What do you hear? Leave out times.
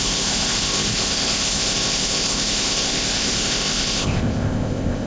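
Water splashing out of a tray into a sink.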